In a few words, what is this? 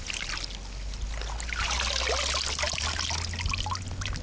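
dripping water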